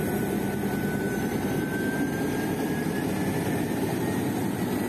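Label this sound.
diesel locomotive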